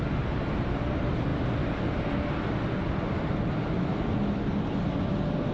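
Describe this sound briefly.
Snack-pellet production line machinery running: a steady mechanical drone of motors and conveyors with a steady mid-pitched whine over it for most of the stretch.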